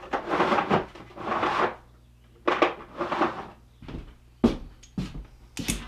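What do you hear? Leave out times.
Tools and metal parts clattering and knocking as someone rummages through shelves and bins, an irregular string of knocks, rattles and rustles.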